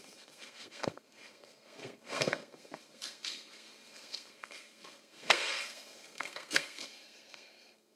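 Givi Trekker Dolomiti DLM30 top case being set down and fitted onto its Monokey mounting plate. It makes a series of knocks and clacks, the sharpest about halfway through as the case seats on the plate.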